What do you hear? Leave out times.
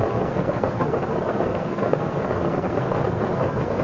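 Steady rain falling: an even, muffled rush with no single drops or thunderclaps standing out.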